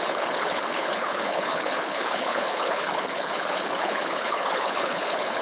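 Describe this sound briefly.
Running water of a babbling stream, flowing steadily without change.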